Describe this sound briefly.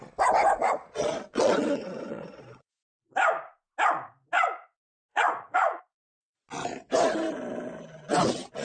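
Dogs barking in short bursts.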